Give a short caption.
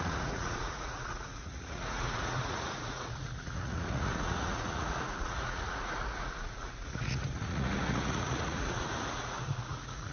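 Skis scraping and hissing over packed snow, swelling and fading in repeated surges as the skier turns, with wind rushing over the camera microphone.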